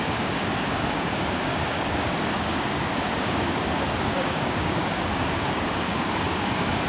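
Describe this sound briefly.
Steady, even rush of fast-flowing creek water through a canyon, with no breaks.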